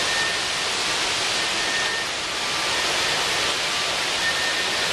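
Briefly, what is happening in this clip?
Torrential wind-driven rain in a severe storm: a steady, loud rush of downpour and gusting wind.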